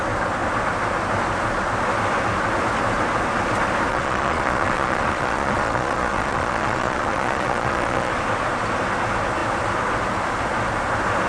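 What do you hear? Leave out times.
A 1979 Ford F250 Ranger pickup cruising at a steady speed, heard from inside the cab: engine, tyre and wind noise blended into one steady rumble that stays even throughout.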